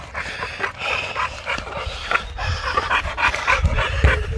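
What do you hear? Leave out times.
Six-month-old puppy panting quickly and hard, winded from chasing and mouthing a ball.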